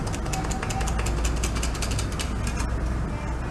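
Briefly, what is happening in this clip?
Hand-operated stainless-steel flour sifter clicking and ratcheting as it is worked, sifting a flour and cocoa mix into a bowl.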